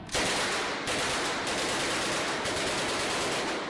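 Rapid rifle fire: shots follow so fast that they run together into a loud, continuous crackle, starting a moment in.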